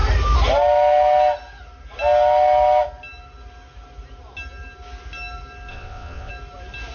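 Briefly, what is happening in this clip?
A 1907 Baldwin steam locomotive with a loud hiss of steam blowing from its cylinder cocks.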